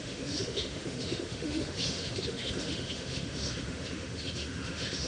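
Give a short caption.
Small birds chirping in short, repeated high calls over a steady low background hum.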